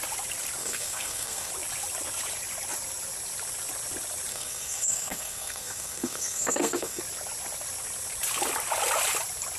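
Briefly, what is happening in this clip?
Shallow rocky stream running steadily, with irregular splashes and sloshes of water as laundry is washed and wrung in it and a plastic pail is dipped and handled.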